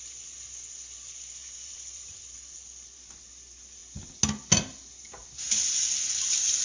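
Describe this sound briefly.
Diced salt pork fat (scrunchions) rendering in a pot over low heat, giving a steady, even sizzle.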